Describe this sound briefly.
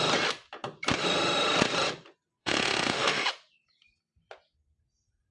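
Cordless impact wrench hammering on the upper mounting nut of a Hyundai Accent's rear shock absorber, in a long run of bursts with short pauses between trigger pulls.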